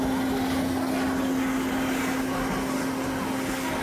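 Build-A-Bear stuffing machine's blower running while its foot pedal is held down, blowing fiberfill into a plush toy: a steady hum over a rush of air.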